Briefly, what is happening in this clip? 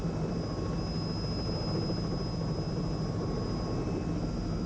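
Helicopter engine and rotor running steadily on the ground, heard from inside the cabin: an even, loud rumble with a thin high whine over it.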